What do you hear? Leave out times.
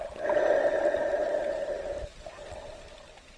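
Muffled underwater camera sound: a snorkeler's breathing through the snorkel in three slow drawn breaths.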